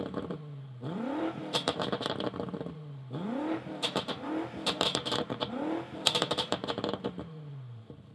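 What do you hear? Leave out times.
BMW F90 M5's twin-turbo V8 revved in quick blips from idle through the factory M Sport exhaust, each rev rising and falling.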